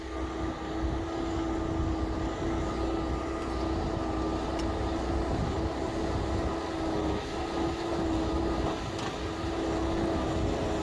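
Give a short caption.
New Holland TM 190 tractor's diesel engine running steadily under heavy load, pulling a subsoiler through dry ground.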